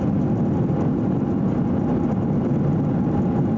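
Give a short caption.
Steady cabin noise inside a Boeing 737-800 in flight: the low rush of air and its CFM56-7B turbofan engines, with a thin steady tone above the rumble.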